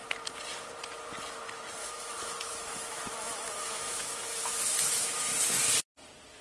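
A steady droning hum with a hiss of skis carving over snow that grows louder as the skier comes close, then cuts off abruptly about five and a half seconds in. A few sharp clicks sound near the start.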